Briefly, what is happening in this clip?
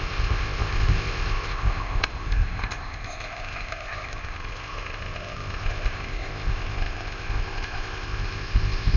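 Go-kart engine heard from onboard, its pitch rising and falling over and over as the kart speeds up on the straights and slows for the corners, over a heavy low rumble.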